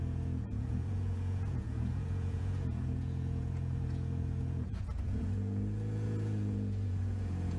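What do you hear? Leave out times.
Pontiac Sunfire's Ecotec four-cylinder engine running, heard from beneath the car. It is blipped several times, its pitch rising and falling, to rock the engine on its rubber mounts against the new plastic skid pad.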